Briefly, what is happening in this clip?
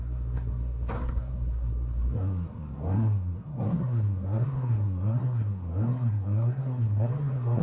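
Volkswagen Golf Mk3 Group H rally car's engine heard from inside the cabin.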